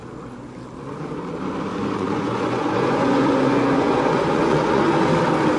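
Jet ski engine throttling up to power a flyboard's water jet, growing louder over the first three seconds and then running steadily at high revs, with the rush of the jet's spray behind it.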